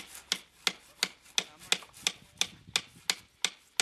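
Repeated sharp strikes of a tool on wood, at a quick even pace of about three blows a second.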